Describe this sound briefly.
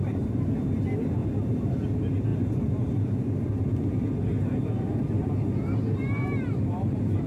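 Steady, loud cabin drone of a turboprop airliner in flight, the engines' low hum dominating, with faint voices rising above it a few times.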